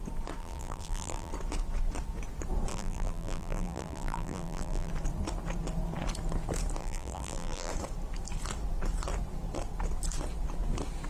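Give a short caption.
Close-miked biting and chewing of frozen ice cream bars: the hard coating and crunchy bits crack and crunch in many sharp bites, with softer chewing between them.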